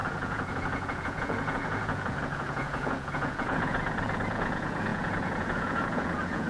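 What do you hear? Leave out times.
A tractor engine and a tractor-drawn forage harvester run steadily as green fodder is chopped and blown into a trailer. A constant low engine drone sits under a denser mechanical chopping and blowing noise, without change in speed.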